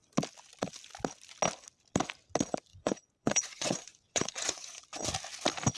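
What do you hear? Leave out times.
A hand digging tool striking and scraping stony, gravelly soil.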